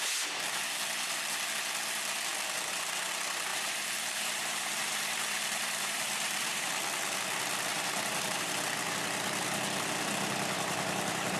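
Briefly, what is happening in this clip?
Supercharged V8 drag-racing engine with a belt-driven Roots-type blower, idling loudly and steadily.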